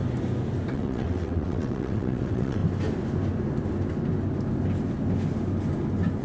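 Interior of a Hino Blue Ribbon city bus: the steady low hum of its diesel engine while the bus stands or crawls, with a few faint clicks and rattles.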